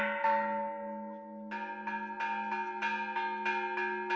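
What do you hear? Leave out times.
Church bells rung in a repique.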